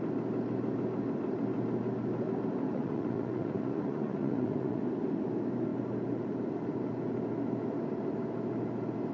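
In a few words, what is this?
engine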